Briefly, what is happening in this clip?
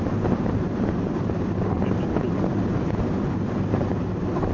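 Steady engine and road noise inside a moving car's cabin: a low, even hum with tyre and wind rush.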